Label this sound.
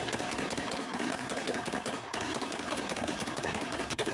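suppressed gunfire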